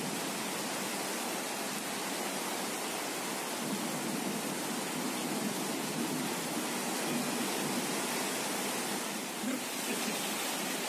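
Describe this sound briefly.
Heavy rain falling on tiled roofs: a steady, dense hiss of the downpour.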